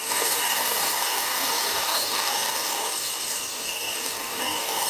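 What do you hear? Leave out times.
Band saw cutting through a thick block of wood.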